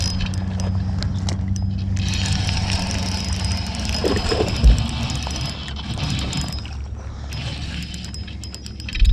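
Spinning reel being cranked steadily, its gears whirring as line is wound in on a hooked bass, with a single thump about four and a half seconds in.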